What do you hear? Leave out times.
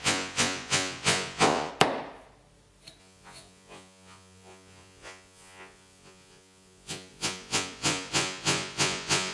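A small hammer tapping 10 mm fluted wooden dowels down into holes in a flat construction board.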